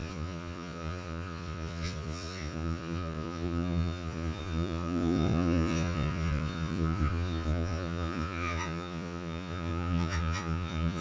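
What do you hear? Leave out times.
Low, steady rumble of a container ship's engines as the ship gets under way close by, with a faint steady hum above it.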